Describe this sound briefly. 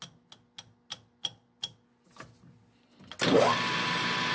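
Light clicks and taps of a drill bit being set.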